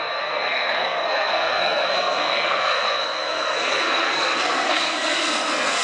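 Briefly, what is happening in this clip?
Twin-engine jet airliner flying low overhead on landing approach, wheels down.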